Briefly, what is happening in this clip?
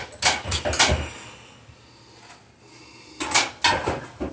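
Clicks and light knocks of the fan's plastic light-fixture parts being handled, in three short clusters.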